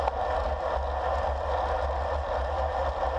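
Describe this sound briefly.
Steady wind rumble and road noise on a handlebar-mounted action camera of a road bike riding along.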